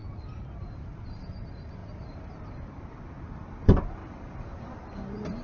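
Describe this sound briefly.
Low, steady rumbling noise from Mount Etna's erupting lava fountain.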